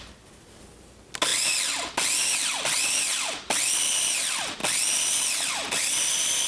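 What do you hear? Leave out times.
Cuisinart mini food processor blending roasted eggplant into a dip.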